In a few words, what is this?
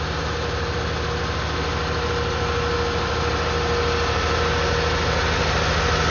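truck engine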